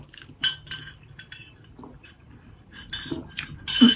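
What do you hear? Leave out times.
Close-miked mukbang eating sounds: chewing, sips from a glass jar of juice, and glass knocking and clinking.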